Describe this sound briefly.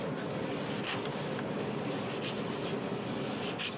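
Hands peeling a clear plastic film off a wooden panel and rubbing over the wood, with crinkling plastic and paper and scattered sharp clicks.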